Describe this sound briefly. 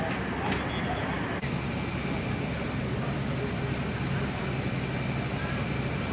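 Fire engines running, a steady low engine drone, with faint indistinct voices.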